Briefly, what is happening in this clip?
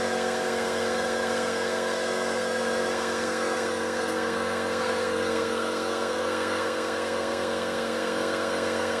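Air compressor running steadily while a tractor's front tyre is inflated through an air-line chuck on the valve.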